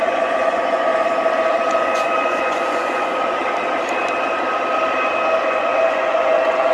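Model train locomotive of the MTH Canadian Pacific Holiday Train set running with a steady, even-pitched hum from its sound system and drive, with faint clicks from the track. Near the end its horn comes in loud, a chord of several steady notes.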